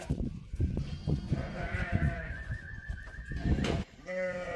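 Sheep bleating during dosing: a thin, wavering bleat partway through, then a loud bleat near the end, over a run of knocks and clatter from the handling.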